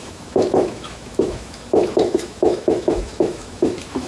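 About a dozen light, sharp taps in an irregular run, a few coming in quick clusters.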